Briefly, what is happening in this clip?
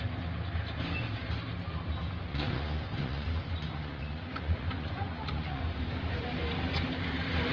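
A steady low engine hum.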